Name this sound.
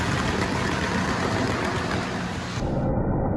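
model train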